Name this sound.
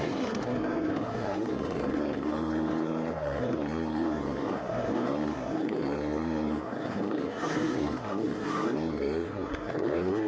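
dirt bike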